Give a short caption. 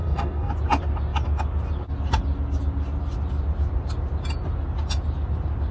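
Scattered light clicks and ticks of a screwdriver turning out the screws on a turbo charge pipe, over a steady low rumble.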